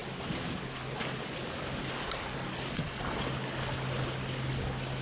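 Wind rushing over the microphone above choppy water at a seawall, with a steady low hum underneath and two short sharp clicks a little past the middle.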